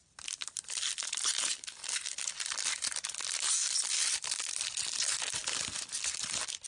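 Foil wrapper of a Panini Prizm baseball card pack crinkling and tearing as it is ripped open by hand, starting about half a second in and going on for several seconds.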